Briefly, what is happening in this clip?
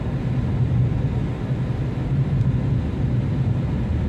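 Steady engine hum and road noise heard inside a moving car's cabin, a continuous low drone with tyre rumble.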